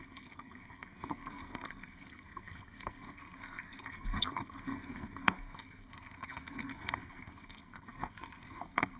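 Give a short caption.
Water rushing and lapping along a narrow racing boat's hull as it is paddled, with irregular splashes and knocks from the strokes.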